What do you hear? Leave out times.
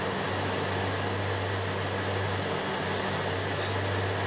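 Steady cabin noise of a Cessna Citation I on final approach: its two Pratt & Whitney JT15D turbofans and the rushing airflow, a constant low drone under a hiss.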